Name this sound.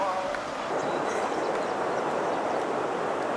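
river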